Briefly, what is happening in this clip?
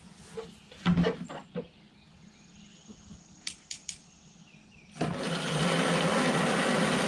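Water from a garden hose pouring into a plastic watering can.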